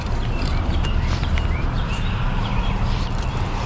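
Footsteps on grass as the wearer of a body-worn camera walks, with a steady low rumble and rustle on the microphone and a few short high chirps in the first half.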